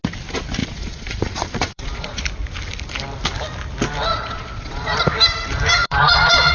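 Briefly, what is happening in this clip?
Canada geese honking.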